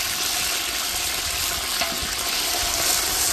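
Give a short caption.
Chopped onions tipped into hot oil in a large aluminium pot, sizzling loudly.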